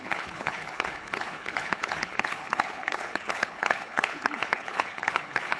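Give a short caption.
Theatre audience applauding.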